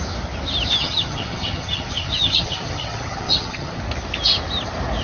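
Young chickens peeping faintly in quick clusters of two or three high chirps, then scattered single chirps, over faint steady background noise.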